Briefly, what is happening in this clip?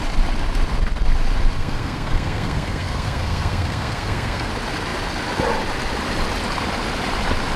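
Wind on the microphone outdoors: a steady rushing hiss.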